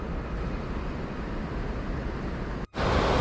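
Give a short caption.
Steady rush of flowing river water.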